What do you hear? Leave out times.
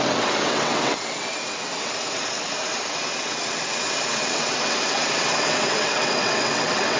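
Profile wrapping machine running: a steady mechanical drone of its electric gear motors and feed rollers with several high whining tones.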